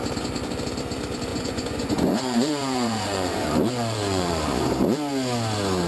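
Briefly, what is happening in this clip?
1998 Kawasaki KX250 single-cylinder two-stroke engine running at a steady idle.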